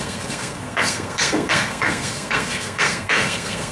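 A computer keyboard being typed on slowly: single sharp keystroke clicks, two to three a second, beginning about a second in.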